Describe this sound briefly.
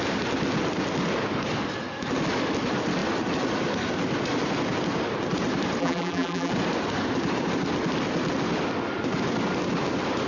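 Fireworks display.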